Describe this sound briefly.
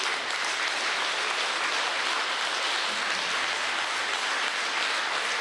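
Audience applauding: dense, steady clapping from a crowd in a hall.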